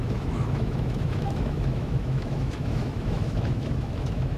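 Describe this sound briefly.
Vehicle driving on a gravel road, heard from inside the cabin: a steady low rumble of engine and tyres, with a few scattered sharp clicks.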